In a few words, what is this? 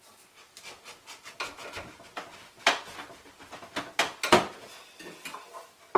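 hand plane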